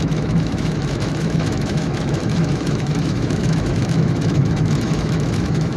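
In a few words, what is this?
car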